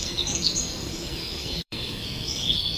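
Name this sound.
birds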